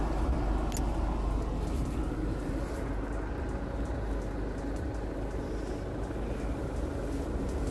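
Force Gurkha 4x4's diesel engine running steadily, a low rumble, with a single brief click about half a second in.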